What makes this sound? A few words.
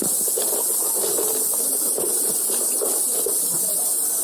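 hiss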